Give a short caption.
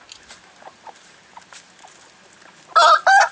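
Domestic roosters crowing.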